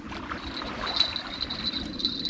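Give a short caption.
Small waves lapping and trickling on a rocky lake shore.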